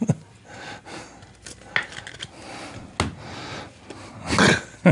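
Trading cards and their packaging handled on a table: a few scattered sharp clicks and taps, with a louder short scrape near the end.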